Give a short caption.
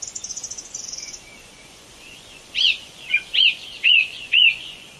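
Several wild birds calling and singing: bursts of chirps, quick trills and short whistled notes follow one another with brief pauses, over faint steady background noise.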